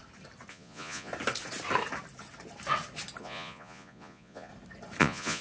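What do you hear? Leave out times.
Two dogs play-fighting on a concrete floor.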